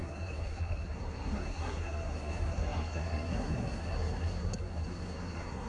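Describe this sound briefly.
Two Victorian C-class EMD diesel-electric locomotives hauling a passenger train into the station.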